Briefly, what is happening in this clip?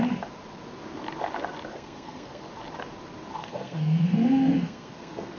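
Iodine crystals clicking and rustling as they are scooped into a polythene bag on kitchen scales, with short taps between.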